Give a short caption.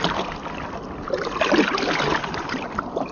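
Water splashing and sloshing around a kayak.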